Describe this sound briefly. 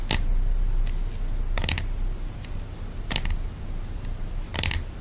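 Fingers tapping and clicking on a hard plastic Dasani water bottle.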